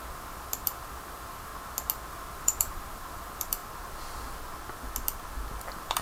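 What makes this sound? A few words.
computer mouse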